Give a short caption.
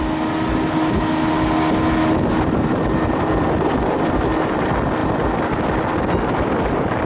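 Pontoon boat's motor running steadily under way, with wind buffeting the microphone.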